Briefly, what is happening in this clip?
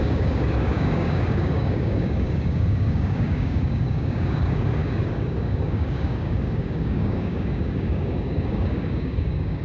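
Wide-body twin-jet cargo plane's engines spooling up for takeoff.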